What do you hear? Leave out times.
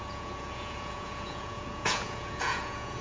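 McNeilus rear-loader garbage truck's hydraulic packer running its compaction cycle: a steady whine over the idling diesel engine.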